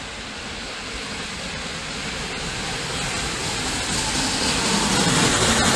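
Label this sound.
steam train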